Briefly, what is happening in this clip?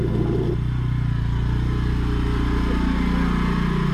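Engine of a drain jetting machine running steadily.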